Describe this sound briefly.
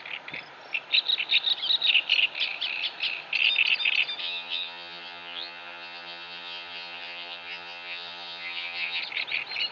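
Bird calls in rapid chattering runs of high chirps, coming in three long bouts.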